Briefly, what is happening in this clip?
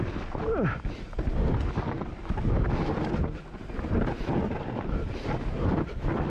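Mountain bike riding fast down a rough dirt forest trail: a continuous low rumble of tyres on dirt and wind on the microphone, broken by frequent knocks and rattles as the bike goes over roots and rocks.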